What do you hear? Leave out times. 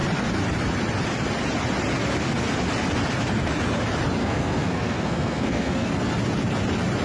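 Muddy flash-flood torrent rushing past: a steady, loud rush of water.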